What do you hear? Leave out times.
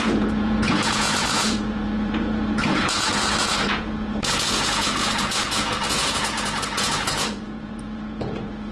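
MIG welder laying short stitch welds on a car body panel.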